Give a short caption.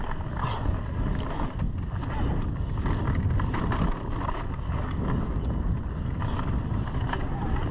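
Mountain bike riding down a dirt trail: wind buffets the microphone over tyre roar, with the chain and frame clattering over the bumps.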